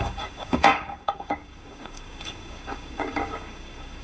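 Kitchen knife cutting through a cherimoya on a wooden cutting board: a few light clicks and one sharp knock of the blade against the board about a second in, then faint handling sounds as the halves are separated.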